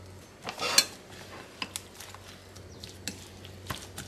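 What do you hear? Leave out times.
Chef's knife chopping pork on a cutting board.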